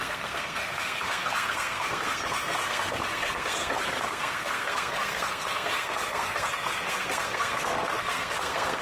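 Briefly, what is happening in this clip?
A long goods train of open-top freight wagons rolling past close by. The wheels clatter steadily over the rail joints.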